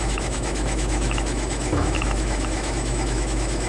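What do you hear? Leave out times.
Coloured pencil shading on paper: a faint, steady scratching as the pencil rubs back and forth.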